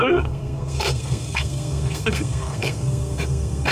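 A badly wounded man's pained vocalising: a short strained cry, then quick sharp gasping breaths about every half second, and another cry near the end.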